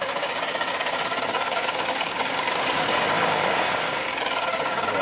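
Mercedes-Benz Unimog diesel engine running steadily with a rapid diesel clatter, moments after catching on a cold start.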